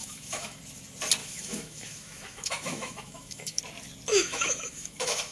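A chicken clucking: a few short, separate calls, the loudest about four seconds in, sliding down in pitch, with another soon after.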